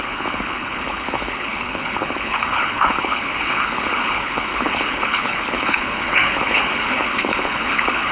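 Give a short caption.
Steady background hiss with scattered faint clicks and rustles; no speech.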